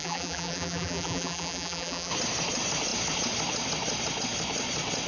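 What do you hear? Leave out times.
Model Stuart beam engine running steadily on compressed air at about 7.5 to 8 psi.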